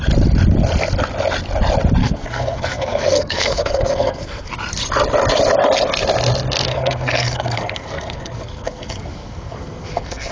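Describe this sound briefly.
A bulldog panting as it rides a skateboard, with the board's wheels rolling and clicking over rough asphalt.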